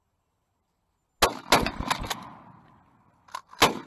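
Shotgun shots: two loud blasts close together about one and a half seconds in, followed by smaller cracks and a fading tail, then another loud blast near the end.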